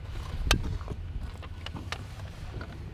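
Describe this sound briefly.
Wind buffeting the microphone with a steady low rumble, over a few sharp metallic clicks as an antique hand-cranked noodle maker and its metal crank handle are handled.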